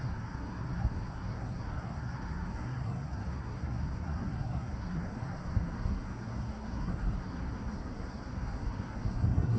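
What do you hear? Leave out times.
Steady outdoor airfield ambience.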